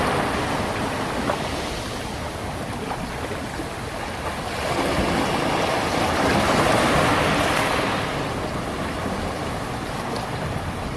龍門港, Koto island - Small pier
Small pier, Sound of the waves
Zoom H2n MS +XY
Lanyu Township, Taitung County, Taiwan